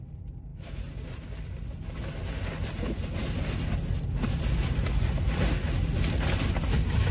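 A paper takeout bag and a plastic carrier bag rustling and crinkling as they are rummaged through, getting louder after the first second or so, over a low steady hum.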